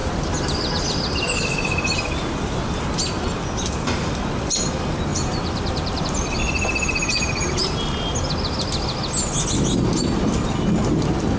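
Birdsong: high chirps and a short descending trill, the same phrase recurring about every six seconds, over a steady hiss. Near the end, hot oil with ginger-garlic paste in it starts sizzling, a louder low crackle.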